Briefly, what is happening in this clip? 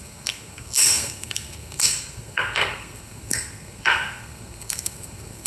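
Plastic lipstick cases being handled: an irregular string of sharp clicks and pops as the caps are pulled off.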